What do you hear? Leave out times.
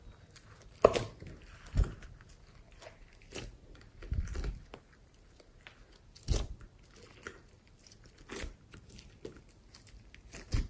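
Hands squeezing, stretching and kneading glossy slime with foam beads worked into it.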